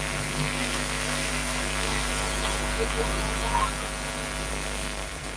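Steady electrical mains hum with its overtones, a faint buzz picked up on an open call microphone or audio line; it eases off slightly near the end.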